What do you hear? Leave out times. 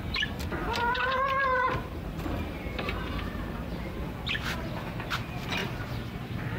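Chickens calling.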